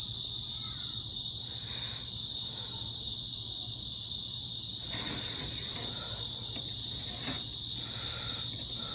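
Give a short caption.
Crickets chirring in a steady, unbroken high-pitched chorus.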